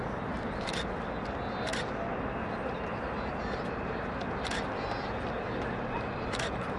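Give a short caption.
Outdoor ambience at an athletics track: distant voices over steady background noise, with a few brief sharp clicks or taps scattered through.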